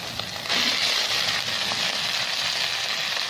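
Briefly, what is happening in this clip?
Tomato and tuna sauce frying in oil in a pan.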